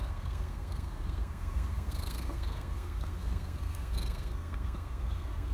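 Seal-point cat purring, a steady low rumble that stops suddenly near the end.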